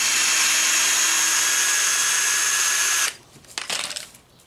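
Power drill running steadily for about three seconds, with a high whine, then cutting off abruptly, while the wooden form around a cured concrete step slab is taken apart. A few light knocks of wood follow.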